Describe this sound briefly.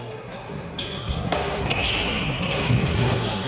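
Badminton in a large gym hall: between points it is quieter.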